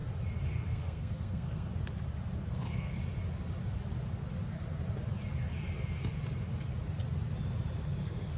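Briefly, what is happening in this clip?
Steady high-pitched drone of insects over a low rumble, with a few short chirps now and then.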